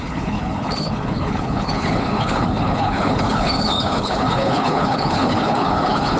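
Tracked bulldozer's diesel engine and steel crawler tracks clanking and squeaking close by, heard from a car driving past on a rough dirt road and growing louder as the car nears it.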